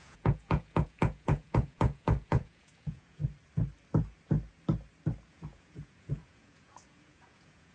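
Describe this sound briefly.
Rain hissing steadily.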